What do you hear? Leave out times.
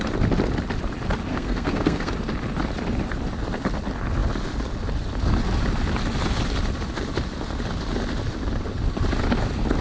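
Orbea Occam mountain bike riding down a leaf-covered forest trail: knobby tyres rolling over dry leaves and dirt, with frequent rattles and knocks from the bike over bumps. Wind buffets the camera microphone with a steady low rumble.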